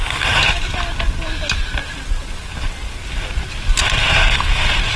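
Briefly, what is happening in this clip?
Mountain bike rolling over a gravel lot: wind rumbling on the microphone, tyres crunching on gravel, and a few light clicks and rattles from the bike, with faint voices in the background.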